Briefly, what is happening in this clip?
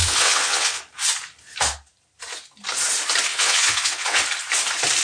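Thin clear plastic orchid nursery pot crackling as it is squeezed and twisted to loosen the root ball, with brown paper rustling under the hands.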